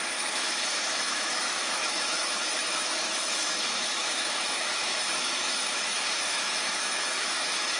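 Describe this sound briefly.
The four General Electric F138 turbofan engines of a Lockheed C-5M Super Galaxy running at a steady, unchanging power: a loud, even rush with a high whine.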